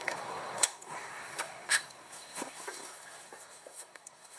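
Hands working in a cramped engine bay, tugging at a spark plug wire under the intake manifold: rubbing and scraping, with a few sharp clicks of parts knocking, the loudest about half a second in.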